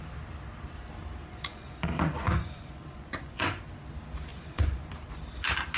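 A handful of short, sharp knocks and clicks at irregular spacing, starting about one and a half seconds in: a utensil against a metal can and the can set down on a plastic cutting board, then a dough ball handled on the board.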